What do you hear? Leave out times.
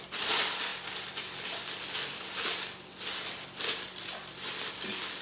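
Thin plastic slow-cooker liner rustling and crinkling in irregular surges as it is spread into a crockpot.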